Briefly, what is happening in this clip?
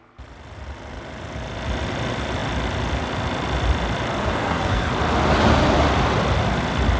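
Motor vehicle engine and road noise, a low rumble under a dense hiss.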